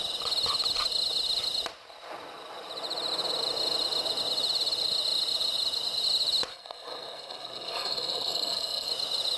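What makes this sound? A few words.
fireworks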